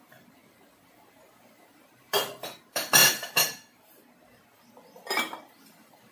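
Glazed ceramic jars and their lids clinking and knocking as they are set down and handled. There are several sharp knocks, the first about two seconds in, a group of them just after three seconds, and two more near the end.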